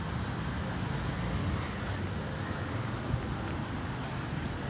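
Steady outdoor background noise: a low rumble under an even hiss, with nothing distinct standing out.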